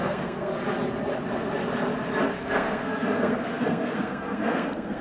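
Sukhoi Superjet 100 airliner flying overhead, its two PowerJet SaM146 turbofan engines making a steady jet rumble with faint steady tones through it.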